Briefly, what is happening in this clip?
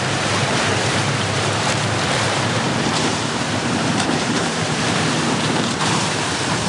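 Outboard-powered motorboats running through rough inlet surf: a steady engine tone under the wash of breaking waves and spray, with wind buffeting the microphone.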